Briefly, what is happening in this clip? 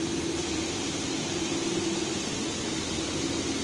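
Steady workshop background noise.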